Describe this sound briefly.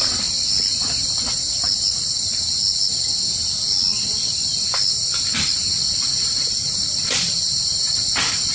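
Steady chorus of forest insects, several high-pitched trills layered together, with a few sharp clicks or knocks.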